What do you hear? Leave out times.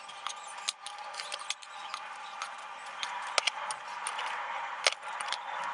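Metal spoon clicking and tapping against a steel mixing bowl and a metal muffin tin as cake batter is spooned into paper cups: many short, irregular clicks over a steady hum.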